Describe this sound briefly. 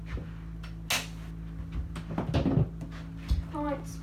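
A few dull thumps from a phone being carried about.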